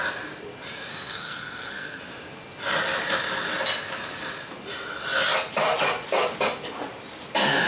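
A man snoring: long, rasping drawn-out breaths, then a run of short, loud snorts about five seconds in as he wakes.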